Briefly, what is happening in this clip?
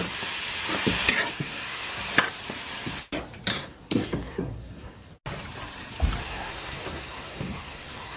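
Sliced onion frying in hot oil in a wok, with a metal spatula scraping and clicking against the pan.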